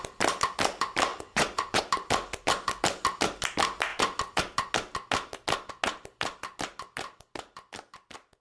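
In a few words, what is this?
tapping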